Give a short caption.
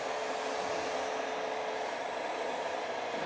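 Hydraulics of a radio-controlled model Liebherr 944 excavator whining steadily while it digs and loads sand, the pitch of the whine shifting now and then as the boom and bucket work.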